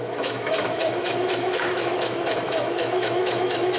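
Electric sewing machine stitching grosgrain reinforcement onto tarp fabric: a steady motor whine with an even run of needle clicks.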